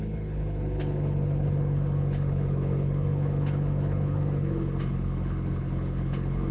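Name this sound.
car engine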